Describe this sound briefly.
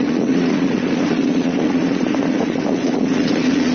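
Small tour boat's Mitsubishi engine running steadily under way, a constant hum, with wind on the microphone and water rushing past the hull.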